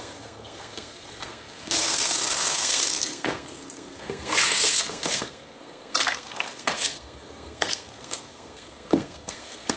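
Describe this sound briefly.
Wet handling of slimy eel mass pulled out of a steel drum by hand and dropped into plastic basins on a steel table. It comes in several bursts of squelching, splashing and knocking, one of them mostly a hiss.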